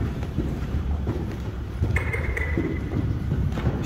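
Hoofbeats of a young Korean Warmblood colt running loose on the sand footing of an indoor arena.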